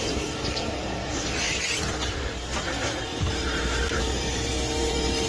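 Skoda Fabia windshield wiper motor switching on with a knock about three and a half seconds in, then running with a steady low hum, driving the newly repaired wiper linkage; it runs smoothly.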